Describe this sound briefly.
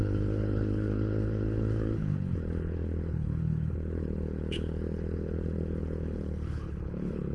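Yamaha Vixion's single-cylinder four-stroke engine pulling under throttle, heard from the rider's seat.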